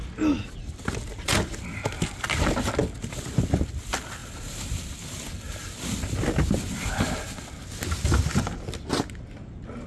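Cardboard boxes and plastic packaging being handled and unpacked: rustling and crinkling with a string of sharp knocks and taps.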